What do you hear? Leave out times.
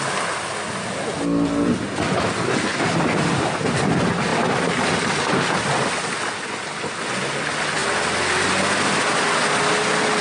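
Land Rover Defender P300's engine pulling the SUV through a flooded, muddy track, its note rising and falling, with a steady wash of water and mud splashing from the tyres. The sound changes abruptly a couple of times.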